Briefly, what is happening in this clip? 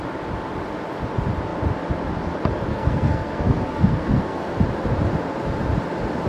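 Air buffeting the microphone in irregular low gusts over the steady hum of greenhouse ventilation fans.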